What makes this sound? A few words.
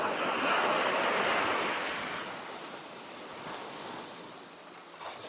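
ocean waves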